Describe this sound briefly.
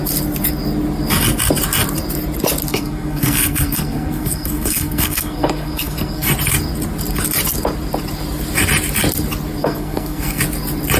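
Hand carving gouge cutting into a woodblock: irregular short scraping cuts with small chip snaps, over a faint steady low hum.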